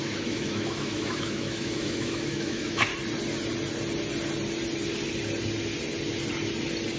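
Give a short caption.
Bathwater splashing and lapping as an Asian small-clawed otter swims and plays in a tub, over a steady low hum, with a few short sharp splashes or knocks.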